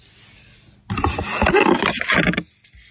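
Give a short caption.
Round apatite stone beads of a necklace clicking and clacking against each other as the strand is handled and bunched in the hands.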